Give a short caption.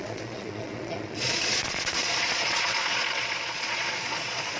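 Garlic sizzling quietly in oil in a nonstick frying pan.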